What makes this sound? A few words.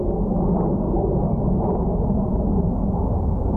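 jet aircraft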